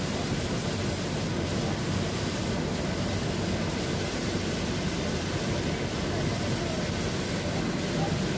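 Corn grinding mill running: a loud, steady noise that holds without change.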